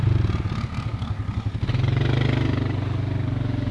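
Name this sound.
ATV engine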